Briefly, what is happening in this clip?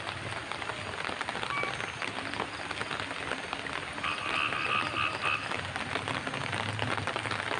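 Steady night rain falling, with dense close drop ticks. Frogs call in short bouts over it.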